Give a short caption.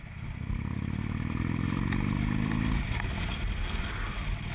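Cruiser motorcycle's engine heard from on the bike.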